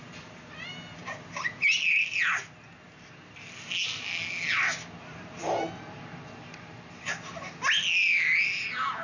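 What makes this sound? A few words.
baby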